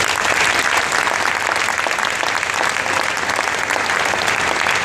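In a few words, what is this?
audience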